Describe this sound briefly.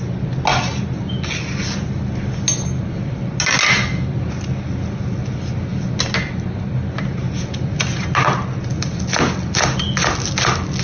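A kitchen knife chopping green onions on a plastic cutting board.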